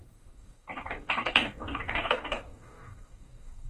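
Computer keyboard typing: a quick burst of keystrokes starting about a second in and lasting just under two seconds.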